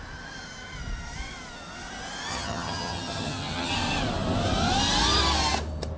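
FPV quadcopter's brushless motors and propellers whining in flight. The pitch wavers up and down with the throttle and grows louder and higher, then cuts off suddenly near the end.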